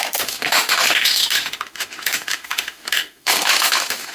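Small plastic toy kitchen pieces clicking and clattering against a hard plastic carry case as they are set into its slots, a run of light, uneven taps with a short lull about three seconds in.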